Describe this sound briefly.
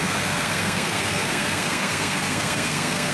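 PE and wood-plastic granulating line running: a steady, even machinery noise of motors and drives, with a thin steady whine running through it.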